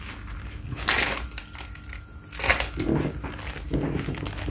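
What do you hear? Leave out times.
Irregular rustling and soft knocks of a handheld phone camera being carried by someone walking on carpet, with light footsteps.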